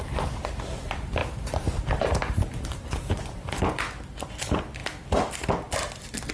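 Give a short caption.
Clear plastic shrink-wrap being torn and peeled off a cardboard box by hand.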